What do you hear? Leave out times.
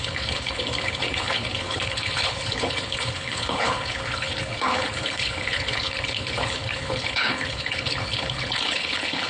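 Battered chicken pieces deep-frying in hot oil in a steel wok: a steady crackling sizzle. A metal spatula clinks and scrapes against the wok a few times as the pieces are turned.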